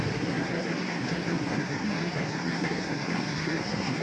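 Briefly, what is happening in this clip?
Iseki HC80 rice combine harvester running steadily as it cuts rice, its engine and threshing machinery making an even, continuous hum.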